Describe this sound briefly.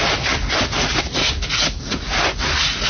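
A rag wiping over a screwdriver's wooden handle and steel shaft.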